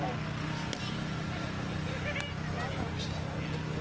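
A footbag kicked sharply twice, about a second in and again near the middle, over a steady low hum and faint voices.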